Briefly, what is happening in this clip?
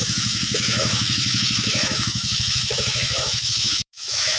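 Onion-tomato masala sizzling in a metal kadai while a flat spatula stirs it, with many short repeated scrapes over a steady sizzle.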